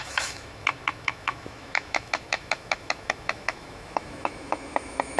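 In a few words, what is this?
tapping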